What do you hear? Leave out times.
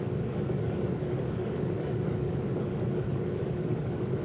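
Jet airliner cabin noise during the climb after takeoff: a steady engine and airflow roar with a constant droning hum.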